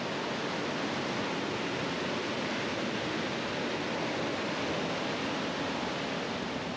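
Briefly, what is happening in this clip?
Ocean surf breaking on a sandy beach: a loud, steady rush of waves and foam with no separate crashes standing out.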